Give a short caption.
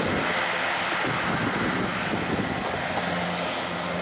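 Antonov twin-turboprop transports taxiing, their turboprop engines running with a steady high turbine whine over a propeller drone.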